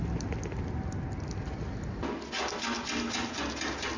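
Water draining out of a flushed aluminum fuel tank onto a concrete floor. A little past halfway this gives way to quick, scratchy rubbing strokes of a gloved hand scrubbing the tank's cracked seam clean before welding.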